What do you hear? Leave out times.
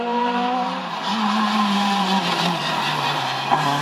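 Rally car engines running at high revs as cars drive the stage. The engine note jumps abruptly in pitch several times, over tyre noise on the road surface.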